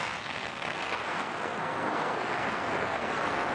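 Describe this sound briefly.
Loud, steady wind rush over the onboard camera of a Skywalker RC plane in flight.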